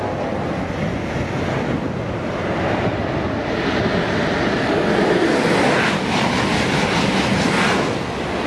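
Double-deck TGV high-speed electric train passing at speed: a steady rushing of air and wheels on rail that builds to its loudest about five to seven seconds in. A quick run of beats sounds at the loudest part, then the noise fades near the end.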